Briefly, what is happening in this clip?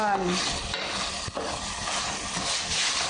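Wooden spatula stirring and scraping chicken wings and gizzards around an aluminium pot, with the reduced adobo sauce sizzling and frying. The liquid has cooked down nearly dry, so the meat is starting to fry in the pan.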